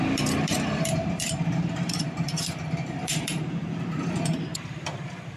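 Steel spoon stirring a boiling flour-and-jaggery mixture in a steel pan, clinking and scraping against the metal in a run of sharp clicks, the loudest about three seconds in.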